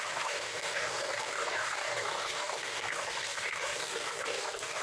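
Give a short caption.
Small woodland stream trickling over stones and a fallen branch: a steady run of water with many small splashes and drips.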